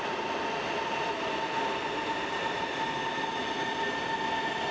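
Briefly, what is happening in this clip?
Electric metro train pulling out of the station.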